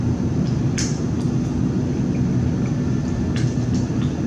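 A person chewing food, with a few short, wet mouth smacks; the loudest comes about a second in. A steady low hum runs underneath.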